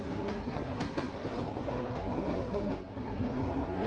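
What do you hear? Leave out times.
Passenger train coach running along the line: a steady rolling rumble with wheels clattering over the rail joints.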